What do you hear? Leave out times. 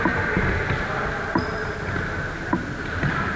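Football kicks and bounces with children's running footsteps on a wooden sports-hall floor.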